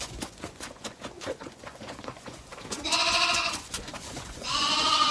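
Zwartbles lambs bleating: two long, quavering bleats, the first a little past the middle and the second about a second and a half later. Before them come quick soft clicks and rustles as lambs suckle at bottles in the straw.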